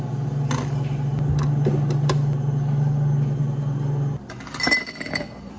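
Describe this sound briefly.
Glassware and ice clinking as café drinks are made.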